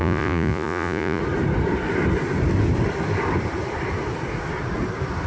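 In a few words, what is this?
jet aircraft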